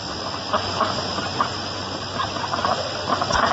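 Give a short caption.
Ducks quacking, faint, in short bouts off and on.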